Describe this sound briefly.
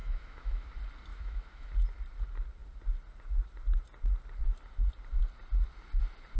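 Steady rush of a small waterfall spilling from a culvert into a creek.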